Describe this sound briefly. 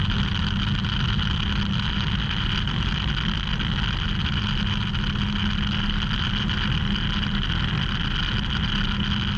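Ultralight aircraft's engine and propeller droning steadily in flight, heard from inside the cockpit.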